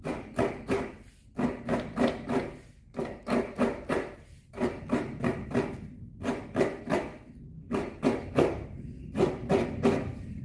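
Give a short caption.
Coconut meat grated by hand, a coconut half rubbed against a grater on a wooden block.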